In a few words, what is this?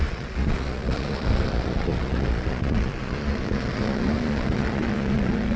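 jet ski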